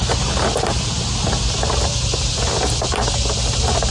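Fingers picking and pulling at product packaging while trying to get it open, giving scattered small clicks and crackles, the loudest about three seconds in.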